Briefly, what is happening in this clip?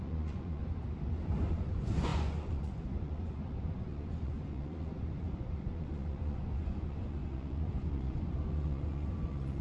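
Volvo B9TL double-decker bus running at cruising speed, heard from inside on the upper deck: a steady low rumble of the six-cylinder diesel engine and road noise.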